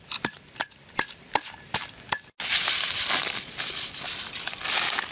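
A pestle pounding red chilies and garlic in a metal bowl, about eight sharp strikes at roughly three a second. After a cut about two seconds in, a steady rustling hiss as seasoning granules are sprinkled over raw pork in a pot.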